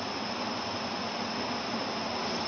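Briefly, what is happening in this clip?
A steady rushing noise with a constant high-pitched insect whine held over it.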